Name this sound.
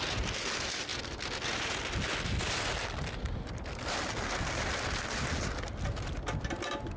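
rustling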